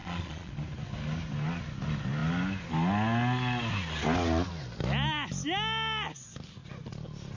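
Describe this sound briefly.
Trials motorcycle engine revved up and down in pitch several times.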